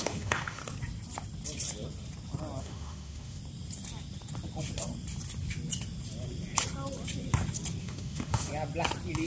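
Scattered sharp taps and footsteps of volleyball players on a hard outdoor court between rallies, with faint voices of players talking.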